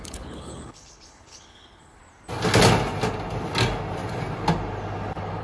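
Scattered knocks and clatters over a steady background hiss. They start suddenly about two and a half seconds in, after a brief lull, with four or so sharper knocks spread over the rest of the time.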